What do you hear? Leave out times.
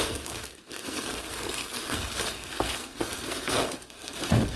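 Clear plastic wrapping crinkling and rustling as a child's booster seat is pulled out of its bag.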